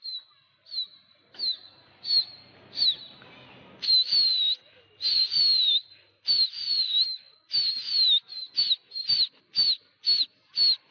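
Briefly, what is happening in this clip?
Pigeon flyer's sharp, high whistles to a flock in flight, repeated about twenty times in quick succession, several sliding downward in pitch.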